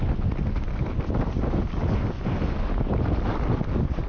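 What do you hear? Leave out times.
Wind rushing over a body-worn action camera's microphone while skiing downhill, mixed with skis scraping and hissing over packed snow.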